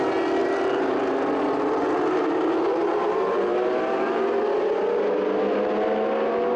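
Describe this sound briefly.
Several historic Formula One cars running together, the Lotus 97T's turbocharged V6 among them. Their overlapping engine notes rise and fall in pitch as they accelerate and lift.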